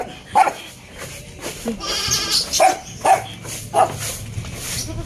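Goat bleating, one wavering call about two seconds in, with several short, sharp knocks and sounds around it.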